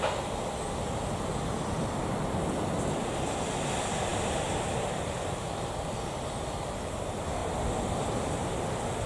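Boeing 737 MAX 8's CFM LEAP-1B turbofans at takeoff thrust: a steady low rumble as the jet lifts off and climbs out.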